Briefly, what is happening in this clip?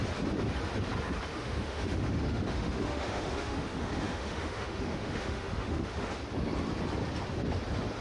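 CSX freight train's cars rolling past, steel wheels clicking over rail joints amid a steady rumble.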